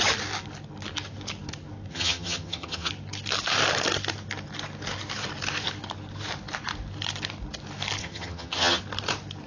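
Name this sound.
sticker packet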